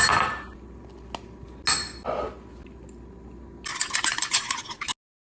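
Dishes and utensils clinking: a few sharp clatters, then a metal spoon clinking rapidly against a small ceramic bowl while stirring a sauce, cutting off abruptly near the end.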